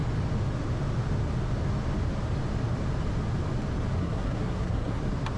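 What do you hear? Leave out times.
Steady, low in-flight rumble of an Airbus A320 on approach, heard from inside the cockpit.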